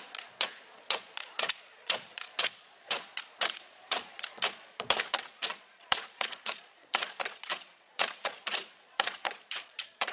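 Wooden dance sticks clacking in a fast, uneven rhythm of sharp knocks, several a second.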